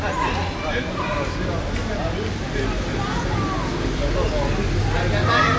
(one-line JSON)
{"title": "Ernst-Reuter-Platz, Monheim am Rhein, Deutschland - Monheim am Rhein - Ernst Reuter Platz - in front of Golden Hans", "date": "2022-07-16 15:04:00", "description": "At the Ernst Reuter Platz in Monheim am Rhein in front of the location \"Goldener Hans\" - the sound of people talking while sitting in front of two turkish restaurants - cars passing by - in the distance child voices\nsoundmap nrw - topographic field recordings and social ambiences", "latitude": "51.09", "longitude": "6.89", "altitude": "43", "timezone": "Europe/Berlin"}